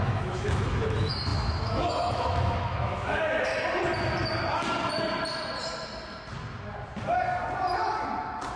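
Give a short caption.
Basketball bouncing on the wooden floor of a gym during a pickup game, with the players' voices in the large hall throughout.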